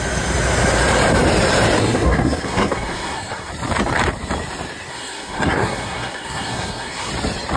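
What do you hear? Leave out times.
Class 56 diesel-electric locomotive.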